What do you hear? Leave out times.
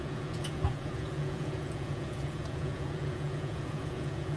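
Steady low mechanical hum in a home kitchen, with a couple of short knocks of a utensil against a frying pan.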